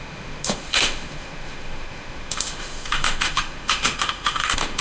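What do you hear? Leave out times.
Typing on a computer keyboard in short bursts with pauses.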